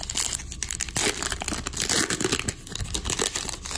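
Plastic trading-card pack wrapper being torn open and crinkled by hand, a dense run of crackling that stops about three and a half seconds in.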